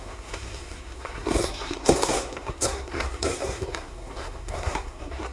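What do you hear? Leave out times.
Close-up eating sounds from people eating spicy noodles with crisp young radish kimchi and boiled pork: chewing, biting and crunching, with small clicks of chopsticks on bowls.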